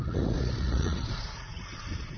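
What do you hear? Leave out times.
Electric HobbyKing Rattler RC buggy on a 3S battery running at speed.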